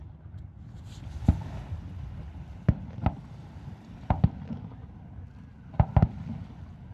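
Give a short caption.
Aerial firework shells bursting: about a dozen sharp bangs at irregular intervals, several in quick pairs.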